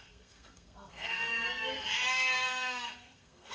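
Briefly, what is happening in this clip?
Livestock bleating: three long, drawn-out calls with short gaps between them.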